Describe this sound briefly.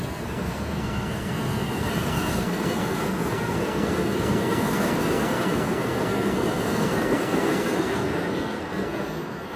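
New York City subway train of stainless-steel cars pulling out of an elevated station and running past, loud and rumbling.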